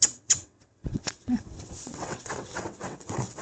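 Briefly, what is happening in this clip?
Beagle puppies' claws clicking and scrabbling on a tile floor.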